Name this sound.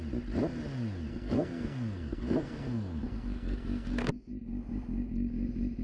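motorcycle engine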